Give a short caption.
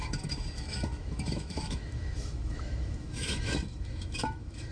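Hollow concrete blocks being shifted and set against one another: scraping and sharp knocks of block on block.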